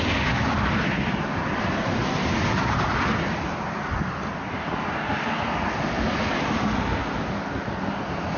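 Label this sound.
wind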